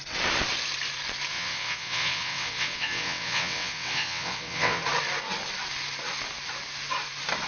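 Chopped onion sizzling in hot oil in a metal pot, the sizzle breaking out suddenly just after the start as the onion goes in. A metal spoon stirs it, clicking and scraping against the pot now and then.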